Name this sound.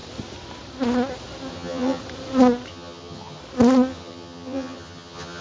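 honeybee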